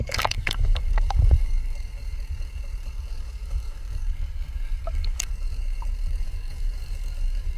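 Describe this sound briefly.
Water splashing and sloshing at the side of a small boat as a caught fish is lowered into the river by hand and released, with a few louder splashes over a steady low rumble.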